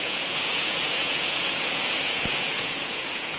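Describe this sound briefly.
Steady rain hiss.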